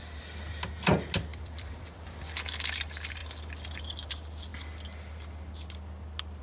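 A car boot latch clicking: two sharp clicks close together about half a second in, then light rattling and small clicks of a key fob, and a loud clunk at the very end as the latch fires from the aftermarket remote, working through the newly added relay.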